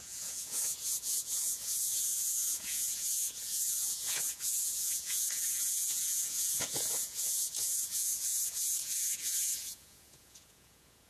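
Hands rubbing the back of a sheet of laser-printed paper laid on an inked gelli plate: a steady high, papery hiss with a few light taps, burnishing the print into the paint for an image transfer. The rubbing stops about nine seconds in.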